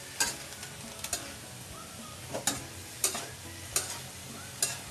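A spatula stirring yardlong beans and pork in a frying wok, with about seven sharp clinks of the spatula against the pan over a steady sizzle.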